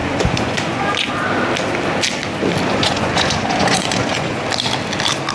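A raw egg being cracked open by hand over a small glass bowl: scattered sharp clicks and crackles of the shell breaking, with light taps against the spoon and glass.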